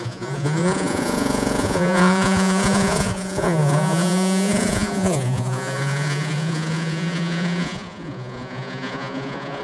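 Turbocharged Volkswagen engine pulling hard under full acceleration, revs climbing, dipping about three and a half seconds in and climbing again, then falling to a steadier, lower drone as the driver eases off, and easing again near the end.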